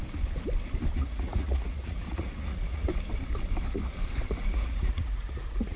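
Steady low rumble of wind and sea around a jet ski, with small irregular water slaps and faint knocks.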